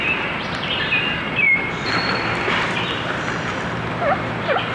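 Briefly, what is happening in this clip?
Wild turkeys gobbling and calling.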